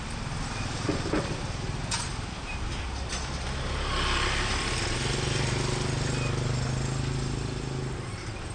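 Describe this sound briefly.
City street traffic heard from a moving pedal cyclo.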